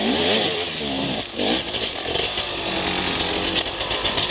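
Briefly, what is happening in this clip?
Enduro motorcycle engine revving up and down over and over.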